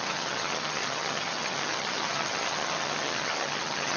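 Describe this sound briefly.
Steady rain falling, a constant even hiss of drops.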